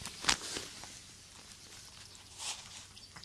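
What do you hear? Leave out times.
A cat eating from a glass bowl: faint, irregular crunching and chewing of food pieces.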